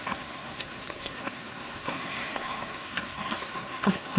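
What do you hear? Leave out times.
Wooden spatula knocking and scraping against a black iron wok while stirring.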